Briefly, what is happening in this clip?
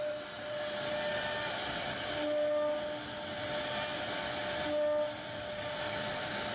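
CNC router spindle running with its bit cutting into a wooden board: a steady hiss and whine.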